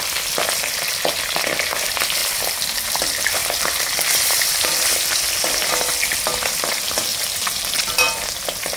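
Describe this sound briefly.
Fish pieces shallow-frying in hot oil in an aluminium kadai: a steady sizzle full of small crackling pops. A metal spatula turns and scrapes the pieces against the pan.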